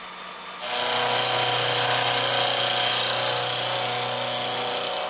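Vertical milling machine cutting a flat on a steel shaft held in a dividing head: a steady grinding machine sound with a low hum starts about half a second in as the table feeds the work past the cutter, and stops shortly before the end.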